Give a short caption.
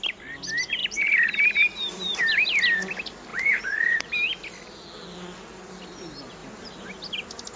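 Songbirds singing loud, varied whistled phrases and rapid trills, phrase after phrase, over the steady buzzing of honeybees at a hive entrance.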